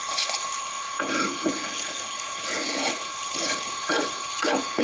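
Camp cooking gear handled over a pot: soft scrapes and rubs, then a few sharper knocks and scrapes about four seconds in.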